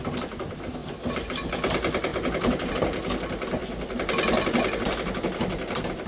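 Small Märklin 4097 model steam engine unit running fast on steam from a homemade boiler, a rapid, even clatter of strokes, with a brief rush of hiss about four seconds in.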